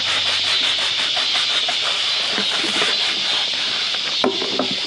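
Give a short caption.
A sponge scrubbing the perforated stainless steel drum of a washing machine, over a steady high hiss.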